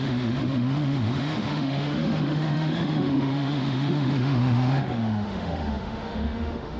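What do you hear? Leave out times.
Engine of a GAZ 69-based off-road trial special revving hard under load as it climbs a steep muddy slope.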